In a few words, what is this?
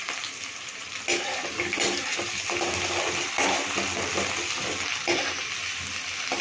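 frying onions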